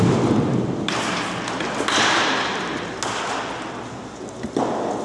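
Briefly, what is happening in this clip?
Baseball bat hitting pitching-machine balls in batting practice: several sharp cracks and knocks.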